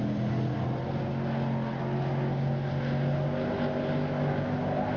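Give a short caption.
Dirt modified race car's V8 engine running hard at full throttle.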